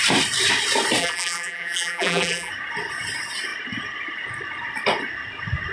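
Cardboard shoeboxes being handled and slid about: a few short scrapes and knocks, the loudest a little over two seconds in and another near five seconds.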